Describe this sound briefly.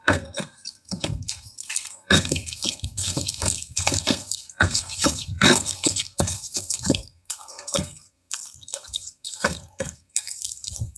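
Stone pestle (ulekan) crushing and grinding boiled chillies, tomatoes, shallots and shrimp paste in a stone mortar (cobek) to make sambal. It gives irregular sharp knocks of stone on stone.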